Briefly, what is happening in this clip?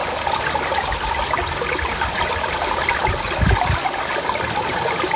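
Water trickling and splashing steadily down the face of a textured stone wall fountain onto pebbles and a slatted grate.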